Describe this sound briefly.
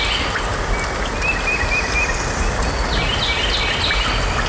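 Background nature-sound track.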